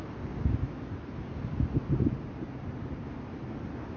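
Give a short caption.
Wind buffeting the microphone over the wash of breaking surf, with a few louder gusts thumping on the mic.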